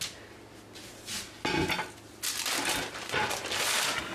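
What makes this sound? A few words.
parchment paper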